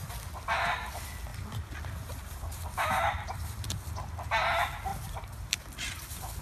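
Chicken calling in the pen: three short, loud squawking clucks, about half a second in, near the middle, and a second and a half later.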